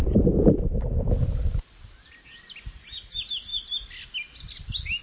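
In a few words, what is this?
birds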